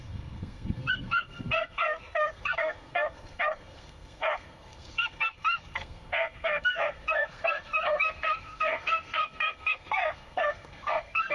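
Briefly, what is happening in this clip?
Beagle pups barking, fast runs of short high yips with brief pauses, typical of young hounds giving tongue on a scent trail.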